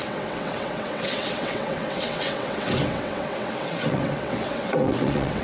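Hands pressing and rubbing gummed paper tape onto watercolor paper on a wooden table: scattered faint rubbing and rustling. A sudden louder knock about four and a half seconds in rings briefly.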